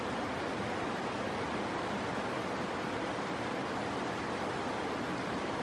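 Steady rushing of a fast mountain creek, an even roar of water with no breaks.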